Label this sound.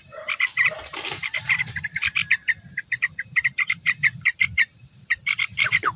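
animal calls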